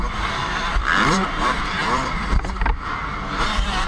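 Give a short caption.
Dirt bike engine heard from an onboard camera, revving up and falling back again and again as the rider accelerates and shifts, with a steady low wind rumble on the microphone.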